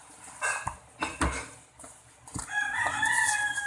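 A rooster crowing: one long, held call in the second half, the loudest sound. Earlier there are the rustles and knocks of a cardboard box and packaging being handled.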